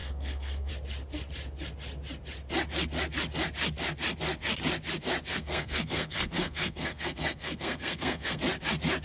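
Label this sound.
hand saw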